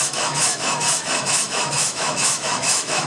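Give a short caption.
Water-wheel-driven single-blade sash saw (Venetian frame saw) cutting through a log.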